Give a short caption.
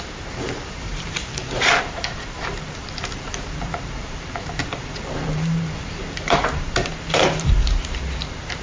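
Irregular light clicks and taps of a small metal pick and parts against a Samsung Galaxy S5's metal midframe as it is worked by hand.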